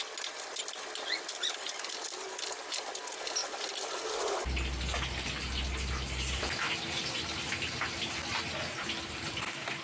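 Boiled pork pieces frying in hot oil in a wok, sizzling steadily, with the scattered clicks and scrapes of a metal spatula turning them against the pan.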